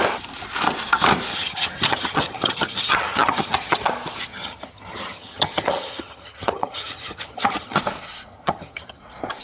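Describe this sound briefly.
Irregular clicks, knocks and scrapes of hand tools and parts as a cover is fitted to the engine and its bolt screwed in.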